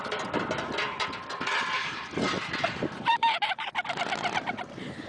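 A 1962 Chevrolet Bel Air station wagon drives past close by. About three and a third seconds in, a short pitched, honk-like tone sounds, broken by a quick run of sharp clicks.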